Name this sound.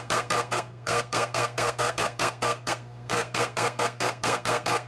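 spray gun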